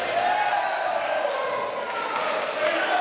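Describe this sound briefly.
Voices shouting from ringside during a kickboxing bout, drawn-out calls rising and falling in pitch, with occasional dull thuds of strikes and footwork on the ring canvas.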